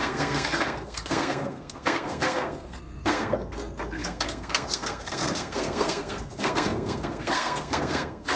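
Scrap iron and old metal pieces being shoved into the packed back of a van, clanking and scraping against each other in irregular bursts.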